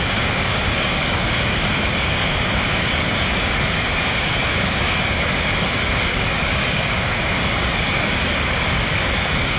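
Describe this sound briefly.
Loud, steady rush and roar of a whitewater rapid, water pouring over a rocky drop.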